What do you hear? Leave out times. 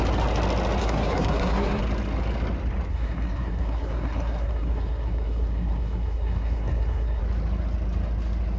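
Scania P124 truck's diesel engine idling steadily.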